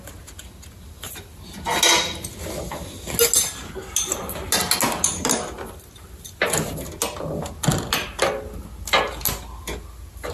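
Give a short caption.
Scattered light metallic clinks and taps from a battery cable terminal and its nut being worked onto a lead-acid battery post by hand and wrench.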